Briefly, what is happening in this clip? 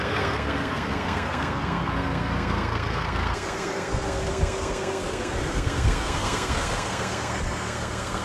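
Tractor engines running as a line of tractors drives past.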